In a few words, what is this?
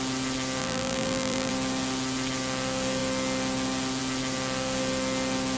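hum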